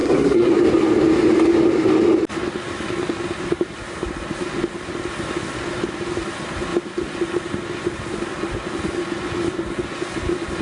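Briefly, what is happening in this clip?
Small waste-oil stove made from a fire-extinguisher shell, burning with air forced in through a blower pipe: a steady roar with a humming tone.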